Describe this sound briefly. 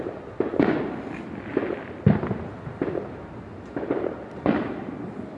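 Fireworks going off.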